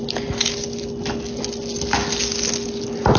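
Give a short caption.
Metal jewelry chains clinking and jingling as they are picked up and handled.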